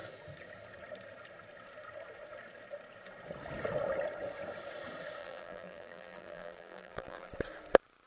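Underwater sound of a scuba dive: divers' exhaled bubbles rushing and gurgling over a steady hum, swelling about three and a half seconds in. A few sharp clicks come near the end, and a loud click as the sound cuts off.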